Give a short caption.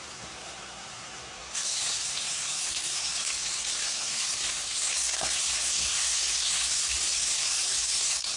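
Food sizzling in a frying pan as pork and string beans are stir-fried with a wooden spatula, with a few knocks.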